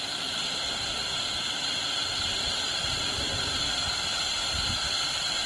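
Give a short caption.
Steam hissing loudly and steadily as it blows out around the cylinder of an 1890s Atlas automatic steam engine, with faint, uneven low thumping from the engine underneath.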